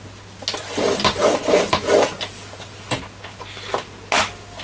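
White cardstock being handled on a paper trimmer after scoring: a rustling scrape of stiff paper for about a second and a half, then a few light clicks and one sharp tap about four seconds in as the sheet is lifted off.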